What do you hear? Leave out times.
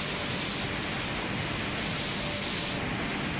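Snack pellet extrusion production line running: a loud, steady machinery noise with a faint constant hum.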